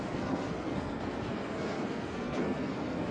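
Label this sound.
freight train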